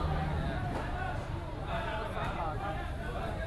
新竹果菜批發市場, Hsinchu City - wholesale market
Vegetable and fruit wholesale market